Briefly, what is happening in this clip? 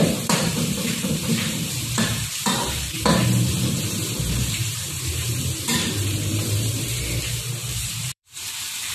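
Pork sizzling in hot oil with garlic and chilli in a metal wok, stirred with a metal spatula.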